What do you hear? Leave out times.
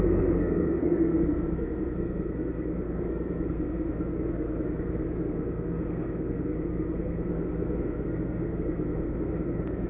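Diesel engine of a low loader truck heard from inside the cab, running steadily at idle.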